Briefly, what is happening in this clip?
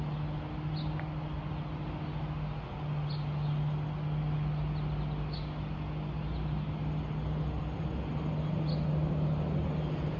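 Outdoor ambience: a steady low hum runs throughout.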